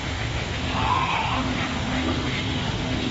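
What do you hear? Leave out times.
Outdoor ambience.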